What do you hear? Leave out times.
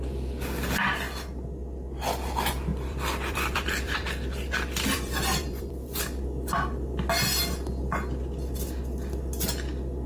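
Chef's knife chopping green onion on a bamboo cutting board.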